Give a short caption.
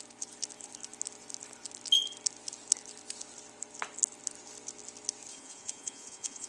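Creamino sugar glider chewing a mealworm close to the microphone: a dense, irregular run of small sharp crunching clicks, a few of them much louder.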